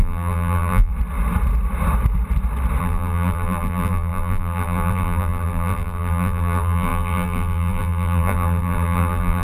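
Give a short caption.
Steady, loud wind rumble on the microphone of a handlebar-mounted camera on a moving road bike, with tyre and road noise mixed in.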